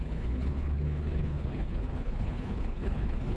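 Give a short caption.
Steady city traffic: vehicle engines running as a continuous low rumble under a dense wash of road noise.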